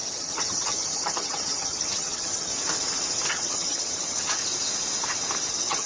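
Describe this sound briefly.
Steady high-pitched chorus of cicadas throughout, with a few metal clanks while the rusted wheelbarrow is taken apart.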